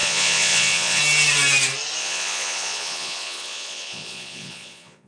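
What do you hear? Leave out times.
Angle grinder working against steel, taking paint off the back of a welded test piece.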